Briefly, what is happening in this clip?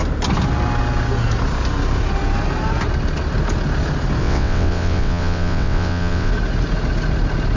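Land Rover Defender running along a rough sandy track, heard from inside the cabin: a steady low engine and drivetrain rumble with road noise, and a few sharp knocks and rattles from the body over bumps.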